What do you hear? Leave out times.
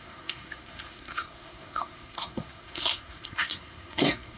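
Chihuahua chewing raw broccoli stems: irregular crisp crunches and bites.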